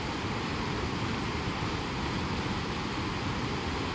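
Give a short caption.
Steady rushing of whitewater in a mountain creek, an unbroken loud roar with no change.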